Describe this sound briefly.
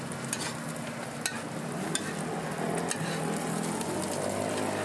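Egg patties sizzling in hot oil on a flat steel griddle, with a metal spatula scraping and clicking against the griddle several times as they are lifted and flipped.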